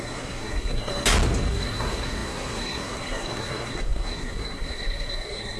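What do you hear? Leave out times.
Locomotive standing with its machinery running.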